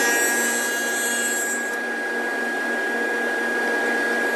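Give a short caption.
Table saw running with a steady whine while cutting plywood.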